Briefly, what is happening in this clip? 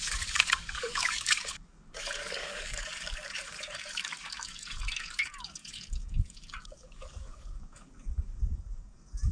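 Water pouring and splashing.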